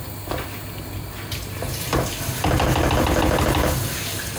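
Curry simmering in a pot on the hob, with a quick run of bubbling pops starting about two and a half seconds in and fading out near the end.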